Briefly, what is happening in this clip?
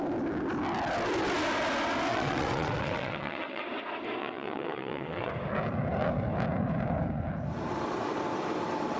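F-16 Fighting Falcon jet engine.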